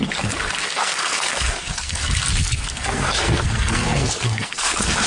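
Water sloshing and splashing, with irregular knocks and rustles.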